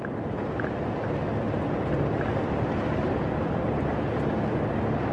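Steady rushing rumble of a vehicle driving over a dirt track, with engine, tyre and wind noise blended together. It rises over the first moment and then holds level.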